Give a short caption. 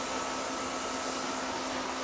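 Steady hiss and running noise of a train ride behind the narrow-gauge steam locomotive ÖBB 298.52, with escaping steam prominent.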